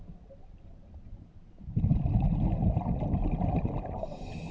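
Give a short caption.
Scuba diver breathing through a regulator underwater.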